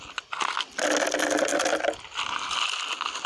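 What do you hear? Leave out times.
Handfuls of coarse stones poured into a cut plastic bottle, clattering and rattling against the plastic and each other in three bursts, with quieter rustling between.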